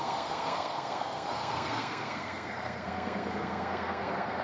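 Virgin Trains East Coast High Speed Train passing at speed, its Mark 3 coaches' wheels running on the rails in a steady rushing noise.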